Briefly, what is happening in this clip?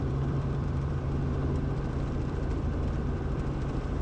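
Helicopter engine and rotor running on the ground, heard from inside the cabin: a loud, steady low hum with even overtones that does not change.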